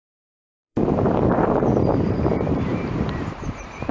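Wind buffeting the camera microphone, starting suddenly after a second of silence and easing slightly later, with a few faint high chirps above it.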